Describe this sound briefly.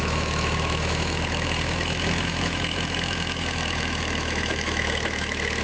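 Propane engine of a 1972 Hyster H50F forklift running steadily as the forklift drives off.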